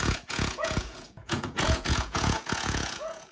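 Cordless impact driver with a socket on an extension, hammering in several bursts with short pauses as it backs out 13 mm bolts. It cuts off suddenly just before the end.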